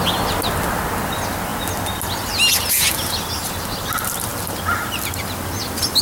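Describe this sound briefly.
Small songbirds chirping: scattered short, high chirps and calls, irregularly spaced, over a low steady hum.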